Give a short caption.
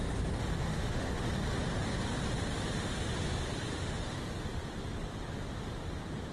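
Big ocean waves crashing against a rocky point, a continuous surf noise that swells and eases as each wave breaks and washes back through the rocks.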